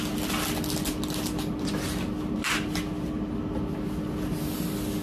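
Handling of a rolled diamond-painting canvas being smoothed flat on a table: a few soft strokes and one sharp snap a little past the middle, over a steady low hum.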